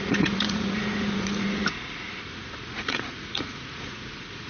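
Small sharp clicks and taps of metal tweezers and a small plastic model part being handled and fitted, a quick cluster of clicks near the start and a few scattered ones later. A low steady hum runs under them and cuts off about two seconds in.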